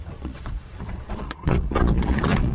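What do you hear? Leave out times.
Plastic interior trim panel of a Chrysler Town & Country sliding door being pressed and knocked into place so its clips snap in: scattered small plastic clicks and rustling.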